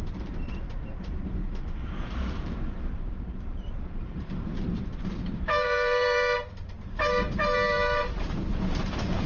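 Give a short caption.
Volvo B11R bus running steadily along the road, its engine and road noise making a constant low rumble.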